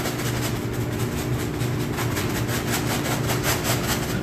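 Paintbrush scrubbing chalk-type paint into upholstery fabric in quick back-and-forth strokes, about five or six a second, over a steady low hum.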